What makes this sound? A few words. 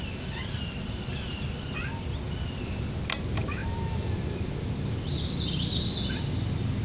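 animal calls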